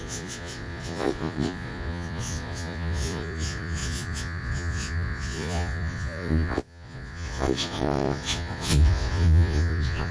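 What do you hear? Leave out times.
Small serrated knife paring the skin off a raw potato.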